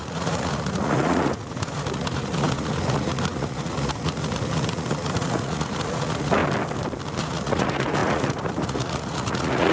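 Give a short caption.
Longboard wheels rolling over asphalt in a steady rumble, with wind buffeting the microphone.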